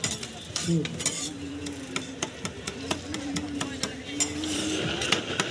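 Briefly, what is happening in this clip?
Two steel spatula scrapers chopping and scraping ice cream on a stainless-steel rolled-ice-cream cold plate: a rapid, irregular run of sharp metal taps and scrapes.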